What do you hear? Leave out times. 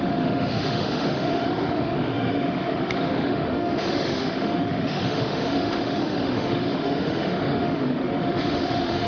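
Automatic stretch-film pallet wrapper with top-sheet dispenser running.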